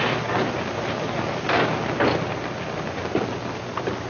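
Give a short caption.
A 1930s–40s sedan pulling up.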